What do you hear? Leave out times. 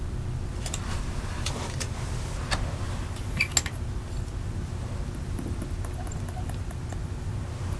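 Scattered light clicks and taps of plastic makeup compacts, jars and tools handled over glass baking dishes.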